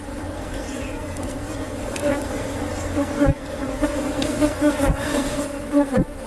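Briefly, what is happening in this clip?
Honeybees buzzing steadily around their opened ground nest.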